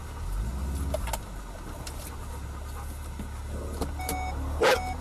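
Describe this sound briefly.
A vehicle's engine running with a steady low rumble.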